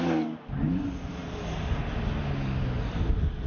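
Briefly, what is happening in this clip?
BMW X3 M's twin-turbo inline-six, fitted with loud aftermarket intakes, making hard acceleration pulls. The engine note climbs, drops at each gear shift, and sweeps down in pitch several times as the car passes.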